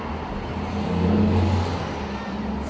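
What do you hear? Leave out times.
City street traffic.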